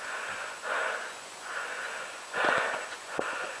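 A runner's faint breathing, four soft breaths about a second apart, with a single small click near the end.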